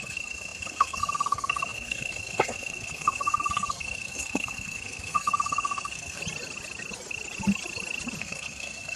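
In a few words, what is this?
insects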